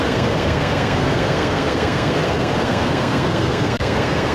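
Steady rush of a small mountain trout stream, its water spilling over a low dam and running through rocky riffles.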